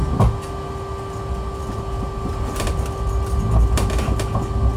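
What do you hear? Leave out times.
Heathrow ULTra pod, a battery-electric driverless car on rubber tyres, heard from inside its cabin as it pulls away and runs along its guideway.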